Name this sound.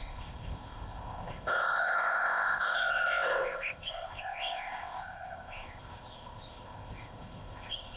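rooster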